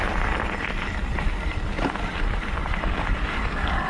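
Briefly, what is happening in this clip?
Bike tyres rolling over a gravel track, with a steady crunching and crackling of loose stones, and wind rumbling on the microphone.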